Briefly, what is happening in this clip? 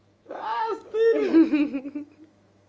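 Light, scattered clicking on a laminate floor as a Maltese dog moves about among horse chestnuts.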